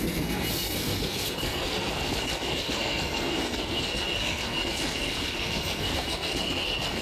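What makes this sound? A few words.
passenger train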